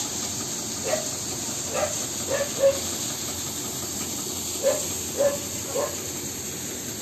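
Steady machine hiss in an open grain market, with about seven short metallic scrapes and clanks in the first six seconds as metal pans scoop grain out of a tractor trolley.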